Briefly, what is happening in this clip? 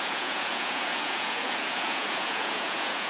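A waterfall pouring down a sloping rock slab, a steady, even rush of white water.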